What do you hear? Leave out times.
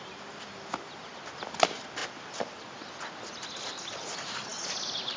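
Footsteps of two fencers on a hard court, with a few sharp clacks of practice longswords striking each other.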